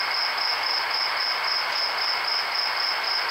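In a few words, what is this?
cricket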